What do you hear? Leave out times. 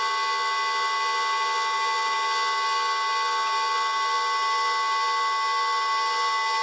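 A VFD-driven electric motor running a lathe through a V-belt, with a steady, loud whine of several tones.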